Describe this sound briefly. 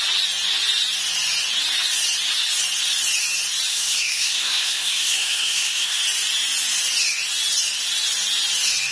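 Handheld electric disc sander running against a wooden plank. Its motor whine dips and rises in pitch as it is pushed and pressed across the wood. It is sanding back a patch of dried homemade wood filler made from wood glue and sanding dust.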